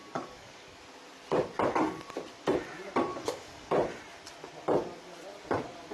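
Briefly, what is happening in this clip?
Several meat cleavers chopping the meat of a freshly sacrificed animal on wooden chopping blocks.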